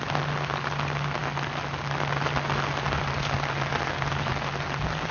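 Steady rain falling and pattering on an umbrella, with a low steady hum underneath that stops near the end.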